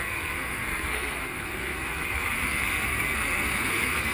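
Steady wind noise buffeting the action camera's microphone as the paraglider is towed through the air.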